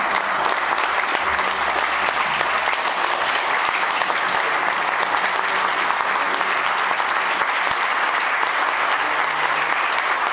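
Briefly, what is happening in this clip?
A roomful of people applauding steadily, many hands clapping at an even level.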